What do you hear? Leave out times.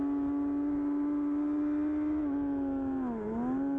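Sports motorcycle engine running at high revs under hard acceleration on a race track, its note rising and falling with the throttle.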